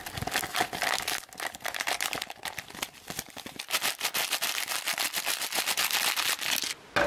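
A spoon stirring hot chocolate in a cup: a rapid run of light clicks and scrapes for about seven seconds. One sharp knock follows about seven seconds in.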